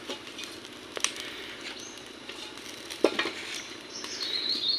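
A few sharp metal knocks and clinks as a wok is set and shifted on an outdoor wood-fire stove. Near the end a bird chirps in a quick, high trill lasting about a second.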